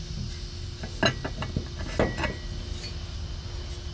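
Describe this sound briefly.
A few sharp metallic clinks and knocks as the mini Jeep's exhaust pipe is handled and fitted back into place.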